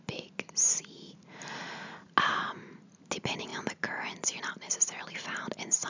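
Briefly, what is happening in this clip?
A woman whispering close to the microphone, talking on with only brief pauses.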